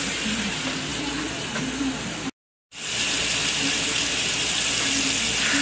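Kitchen faucet running steadily onto boiled eggs in a strainer in the sink. The rush of water breaks off briefly about two seconds in, then a similar steady hiss resumes.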